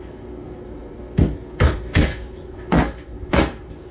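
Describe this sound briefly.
Hammer tapping wooden pegs into a particleboard flat-pack bench.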